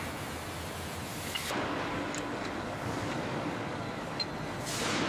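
Factory workshop ambience: a steady mechanical hiss and hum that swells louder about two seconds in and again near the end, with a few light metallic clinks.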